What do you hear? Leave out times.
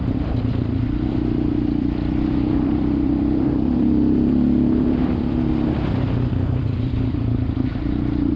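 Quad bike engine running under way on a loose gravel track, its pitch rising and falling as the throttle changes.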